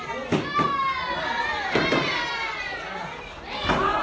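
Several karateka sparring and shouting overlapping kiai, drawn-out yells that fall slightly in pitch, with a few sharp thuds of strikes and foot stamps on the mat.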